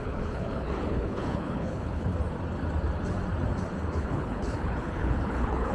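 City street traffic: a steady low rumble of vehicles on the road.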